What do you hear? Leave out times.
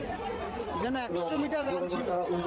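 Spectators' chatter: many voices talking over one another close by, steady throughout.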